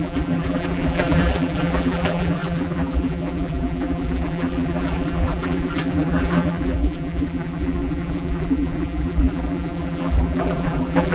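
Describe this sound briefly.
Heavy John Deere excavator's diesel engine running steadily while its demolition attachment crushes and tears the metal body of a school bus.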